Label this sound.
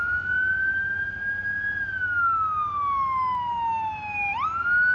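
ambulance siren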